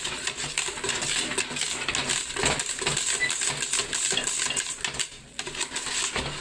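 A wire balloon whisk clinking and scraping against a stainless steel pot, used to mash soft boiled potatoes. Rapid, steady clatter with a brief pause about five seconds in.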